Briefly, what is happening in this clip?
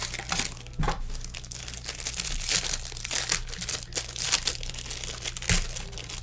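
Foil wrapper of a Museum Collection football card pack crinkling and crackling irregularly as it is opened by hand, with a few soft thumps of handling.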